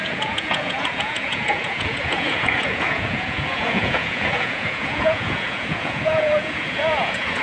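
Landslide: a steady rushing hiss of soil and rock sliding down a hillside, with faint distant shouts of onlookers.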